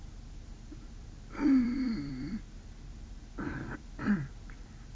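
A woman's wordless voice: one drawn-out sound of about a second that falls in pitch, then two short ones a little later, over a steady low hum.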